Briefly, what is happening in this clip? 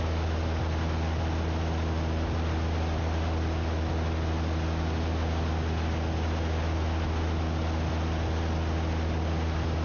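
Cessna 172's piston engine and propeller running steadily in flight, heard from inside the cabin as a constant, loud, low drone with a rushing noise over it.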